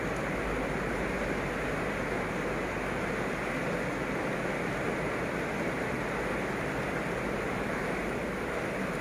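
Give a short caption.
Heavy tropical downpour: torrential rain pouring steadily onto the road and grass, a dense, even hiss.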